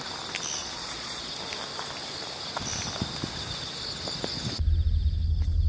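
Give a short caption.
Insects chirring steadily in a faint, high, even band.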